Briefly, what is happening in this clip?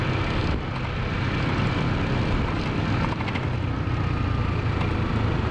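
A motorcycle being ridden at a steady pace: its engine runs evenly under a constant rush of road and wind noise.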